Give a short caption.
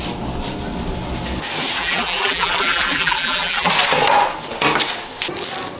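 Wood fire burning in a large wood-fired bread oven with a low rumble.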